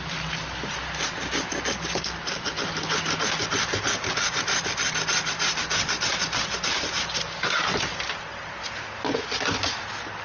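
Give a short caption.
Molding sand being struck off the top of a wooden molding flask with a steel bar. A continuous gritty scraping comes first.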